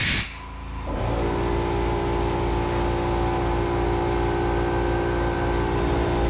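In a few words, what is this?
air blow gun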